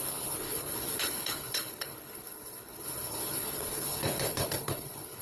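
Light clinks of kitchenware, sharp and quick: a run of four about a second in and a run of five about four seconds in.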